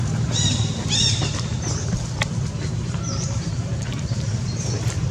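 Outdoor ambience: a steady low rumble under a few short, high chirping animal calls, the two loudest about half a second and a second in, with fainter ones later.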